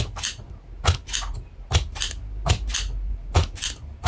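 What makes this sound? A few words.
desoldering tool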